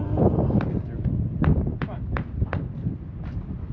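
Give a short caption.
Steers mooing.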